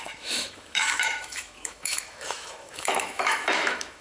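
Metal fork and spoon clinking and scraping against ceramic plates and a small bowl, with several sharp clinks.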